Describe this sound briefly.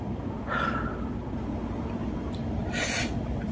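A person breathing and making mouth sounds while chewing food.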